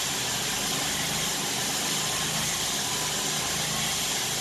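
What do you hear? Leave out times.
Core Cut concrete-cutting saw rig running steadily while cutting concrete, with a faint wavering whine over a constant mechanical drone.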